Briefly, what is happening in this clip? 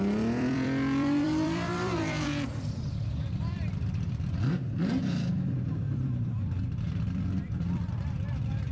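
A drag car's engine idling.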